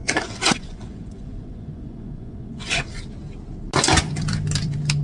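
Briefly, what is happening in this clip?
Plastic food packaging crinkling and rustling, with scattered clicks and taps of plastic takeout containers and lids being handled.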